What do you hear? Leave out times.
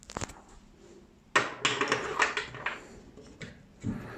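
A small metal latch on a wooden enclosure door being worked open and the door handled: a few faint clicks.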